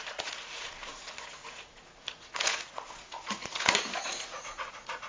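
Dog nosing and pawing at a foil-wrapped gift, the wrapping paper crinkling in short bursts; from about four seconds in the dog pants quickly and evenly.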